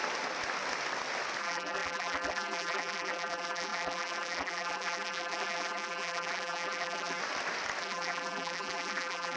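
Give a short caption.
Theatre audience applauding steadily and without a break during a ballet curtain call.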